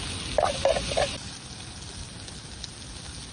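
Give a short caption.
Food sizzling in a pan.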